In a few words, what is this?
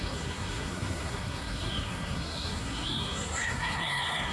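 rooster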